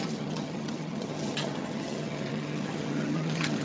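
Steady low hum of a supermarket's refrigerated display cabinets over general store background noise, with a few faint clicks as plastic food packs are handled.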